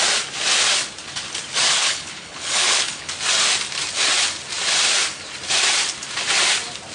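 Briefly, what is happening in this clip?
Broom sweeping a dirt floor.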